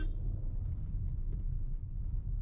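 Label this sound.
car horn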